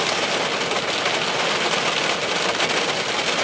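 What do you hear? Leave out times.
Steady rain falling in a thunderstorm: an even hiss of rain that keeps much the same level throughout.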